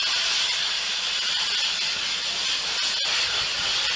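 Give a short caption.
LMS Jubilee class 4-6-0 steam locomotive 45596 Bahamas letting steam from its open cylinder drain cocks: a loud, steady hiss.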